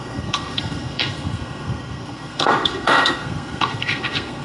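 Raw chicken pieces being packed by hand into glass canning jars: soft scattered taps, then two sharper glass clinks a little past the middle, the second ringing briefly.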